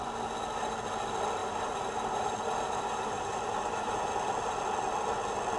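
Small bench mill-drill running steadily as a 2.7 mm bit is fed into a cast-iron piston blank, drilling the wrist-pin hole.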